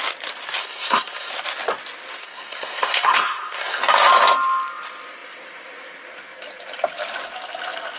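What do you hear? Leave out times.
Water splashing and dripping with clattering dishes as a glazed ceramic clay pot and stainless steel bowls are handled.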